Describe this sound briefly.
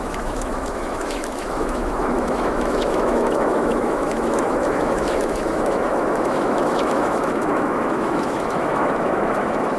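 Airbus A350-941 jet engines (Rolls-Royce Trent XWB turbofans), a loud, steady rushing noise.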